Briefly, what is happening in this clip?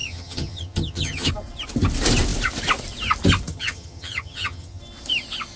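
Rooster crowing.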